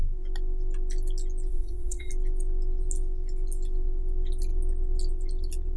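Milk poured from a carton onto chocolate cornflakes in a glass bowl: scattered small ticks and crackles from the wetted flakes. A steady faint tone and a low hum run underneath.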